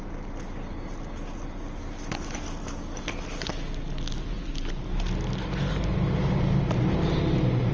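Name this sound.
bus engine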